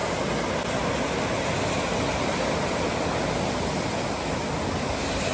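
Rough sea surf breaking and washing up a sandy beach, a steady wash of waves without pause.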